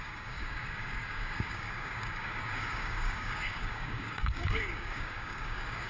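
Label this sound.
skis on snow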